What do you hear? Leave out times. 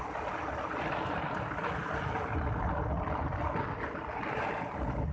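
Wind rushing and buffeting over a phone's microphone on a moving motorcycle, swelling in gusts, with the motorcycle's engine running steadily underneath.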